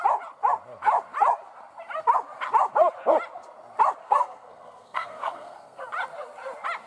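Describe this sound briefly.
A pack of hunting dogs barking and yelping in quick, overlapping bursts, with a few short lulls between flurries.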